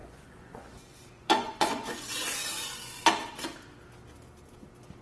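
Metal parts of an optomechanical assembly clinking and scraping as a screw is started into a plate: two knocks a little under one and a half seconds in, a brief scrape, then another knock.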